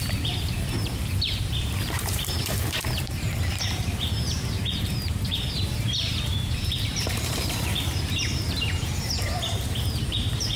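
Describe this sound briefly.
Small birds chirping over a low steady background hum, with many short high chirps repeating throughout. A few sharp clicks and rustles come from fish being pulled out of a wet nylon cast net by hand.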